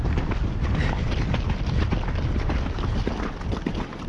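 Hoofbeats of a ridden horse, many quick thuds over a steady low rumble.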